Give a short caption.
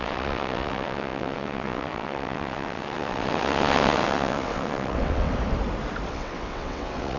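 Sea surf on a sandy beach: a steady wash of waves.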